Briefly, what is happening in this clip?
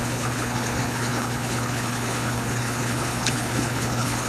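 Aquarium water trickling and bubbling with a steady low hum underneath.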